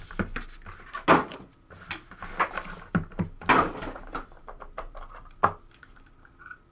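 Hands handling a cardboard trading-card box and clear hard-plastic card cases: scattered rustles, scrapes and plastic clicks, with a sharp click about five and a half seconds in.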